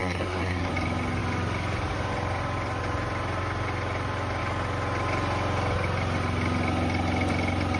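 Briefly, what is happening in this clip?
A riding rice transplanter's engine idling, a steady, even drone.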